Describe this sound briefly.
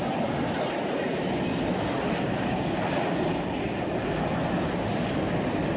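Freight train tank wagons rolling past close by: a loud, steady rumble and clatter of steel wheels on the rails.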